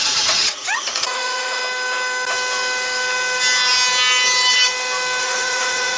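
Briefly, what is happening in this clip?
Bandsaw blade cutting through a thick wooden block, a steady loud hiss of the cut.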